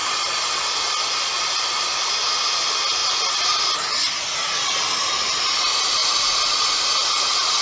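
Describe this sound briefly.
Acetylene torch flame hissing steadily as it heats a copper refrigerant-line joint for brazing. The hiss shifts in tone a few times.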